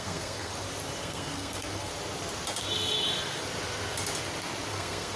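Hot oil sizzling steadily in a kadhai as dough pieces deep-fry, with a few light crackles and ticks.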